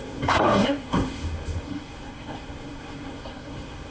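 A shot on a miniature pool table: the cue strikes the cue ball and balls clack together, with two sharp clicks about half a second in and a softer click about a second in. A few faint ticks follow as the balls roll on.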